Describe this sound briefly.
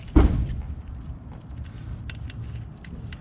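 Gloved hands handling and fitting a rubber hose on a motorcycle engine: many small clicks and rustles.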